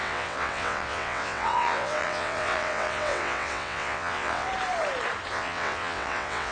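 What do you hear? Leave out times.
Audience applauding: steady clapping that carries on without a break.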